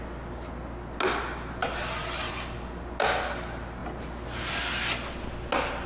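A 6-inch steel drywall knife scraping joint compound over screw heads on drywall, with four sharp knocks, the loudest about three seconds in.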